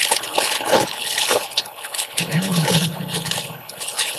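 Stiff copper winding wire and pliers clicking, scraping and rattling as the winding is pulled off a toroidal transformer core, with a sharp click about half a second in. A low hum swells and fades in the middle.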